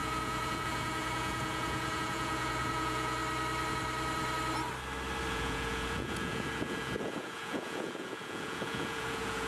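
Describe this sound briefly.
Kubota DC-70G Plus combine harvester's diesel engine running at a steady speed, with a constant high whine over the engine note, while the grain-unloading auger feeds rice into sacks.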